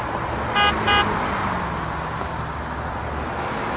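Steady city road traffic noise, with a vehicle horn tooted twice in quick succession about a second in, two short toots that are the loudest sounds here.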